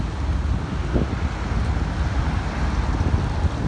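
Wind rumbling on a phone microphone on a city sidewalk, with street traffic going by underneath: a steady low rumble with no distinct events.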